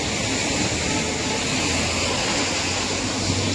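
Steady noise of rain and traffic on a wet road, with a low vehicle engine hum coming in about one and a half seconds in.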